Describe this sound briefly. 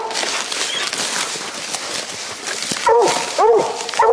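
Redbone coonhound barking treed at the foot of a tree.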